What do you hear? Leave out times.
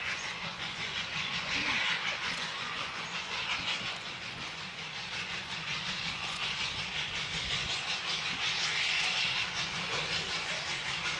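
Two Victorian Railways J class 2-8-0 steam locomotives, J541 leading, double-heading a passenger train.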